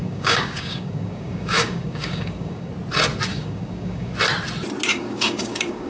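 Chef's knife slicing through rhubarb stalks onto a cutting board: a sharp chop about every second and a quarter, then several quicker chops near the end, over a steady low background hum.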